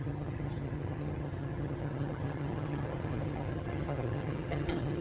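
A steady low background rumble with a faint hum, and near the end a few sharp metallic clicks of a spanner working the injector fitting of a single-cylinder diesel engine.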